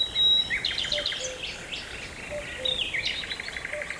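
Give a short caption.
A string of animal sounds.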